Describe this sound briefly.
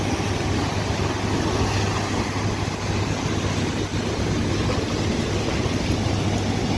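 Ocean surf breaking on rocks and washing through in a steady rush of white water.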